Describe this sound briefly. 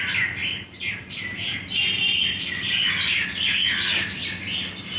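Birds calling.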